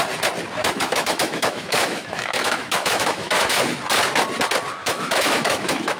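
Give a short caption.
Firecrackers packed inside burning Dussehra effigies going off in a rapid, continuous barrage of loud cracks and bangs.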